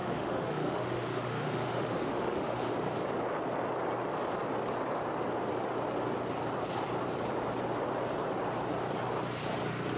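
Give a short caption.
Outboard motor driving an inflatable boat, running steadily under way.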